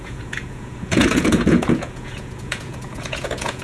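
Toy trams and vehicles clattering against each other in a plastic storage box as a hand rummages and lifts one out: a dense burst of rattling about a second in, then scattered clicks.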